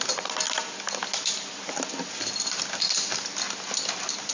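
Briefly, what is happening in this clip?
Dynamite Belial Beyblade parts clicking and clattering in the hands in irregular small clicks as the top is taken apart and its metal disc and ring are rearranged to switch it from low mode to high mode.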